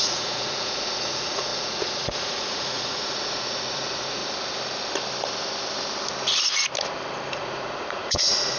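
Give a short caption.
TIG welding a stainless steel exhaust flange.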